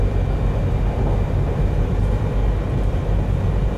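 Steady low rumble of a Yamagata Shinkansen Tsubasa train running, heard from inside a passenger car, with a faint steady whine above it.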